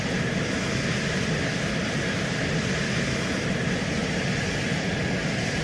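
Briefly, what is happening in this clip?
Jet aircraft in flight: a steady engine drone with a faint high whine, holding level without change.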